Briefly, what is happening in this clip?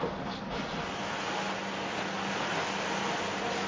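Steady workshop machinery noise with a constant low hum.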